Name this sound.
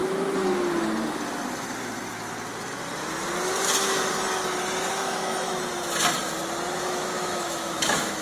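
brush mower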